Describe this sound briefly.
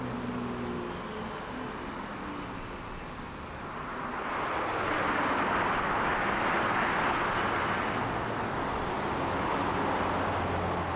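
A BMW coupe's engine pulling away.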